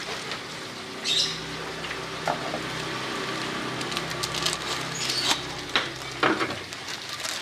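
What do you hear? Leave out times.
Water with greens and an egg bubbling and sizzling in a wok as it comes to the boil, with many small crackles and pops.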